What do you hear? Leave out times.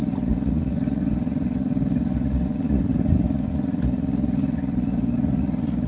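An engine on a fishing boat running steadily.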